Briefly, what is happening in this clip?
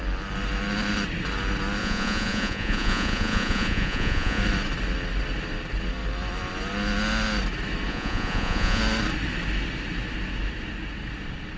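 GasGas 300 two-stroke motorcycle engine under way, its pitch rising and falling several times as the throttle is worked.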